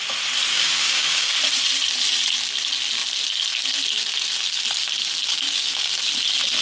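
Beef cubes searing in hot oil in a heavy-bottomed pot, a steady sizzle with many small crackles and spits throughout.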